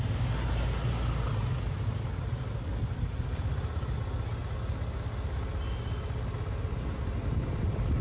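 Steady low rumble of a motor vehicle engine, swelling louder briefly near the end.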